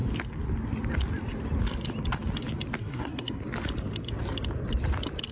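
Low, steady rumble of wind buffeting a phone microphone outdoors, with scattered light clicks and ticks.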